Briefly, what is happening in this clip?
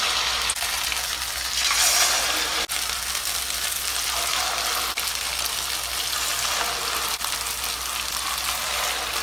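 Chakli spirals of rice-flour dough deep-frying in hot oil: a loud crackling sizzle starts the moment the dough hits the oil. The sizzle eases off over time.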